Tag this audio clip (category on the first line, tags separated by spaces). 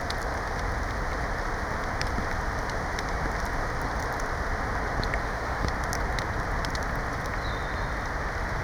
Soundscapes > Nature
meadow natural-soundscape phenological-recording soundscape